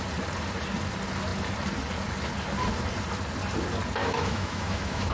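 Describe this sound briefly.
Eggplant pieces simmering in sauce in a frying pan: a steady bubbling.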